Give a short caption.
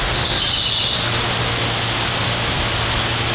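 Outdoor lakeside ambience.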